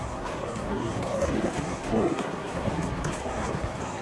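Distant voices of youth soccer players and onlookers with scattered light knocks, and one sharp thump about three seconds in as the soccer ball is kicked.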